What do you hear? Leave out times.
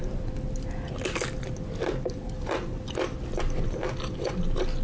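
Close-up chewing and crunching of boiled pig ears and fresh greens, heard as irregular crisp crunches and clicks from the chewy ear cartilage. The louder bites come in clusters at several points, with quieter chewing in between.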